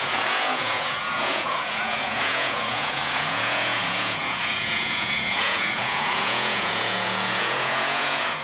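Monster truck engine revving up and down repeatedly as the truck runs a dirt course.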